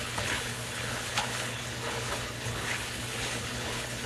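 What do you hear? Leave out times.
Chicken pieces frying in a pot, sizzling steadily, while a utensil stirs them with occasional scrapes and knocks against the pot.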